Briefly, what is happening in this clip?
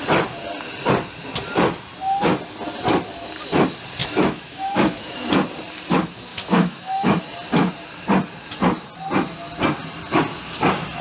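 GWR steam locomotive pulling away with its train: a loud steam hiss.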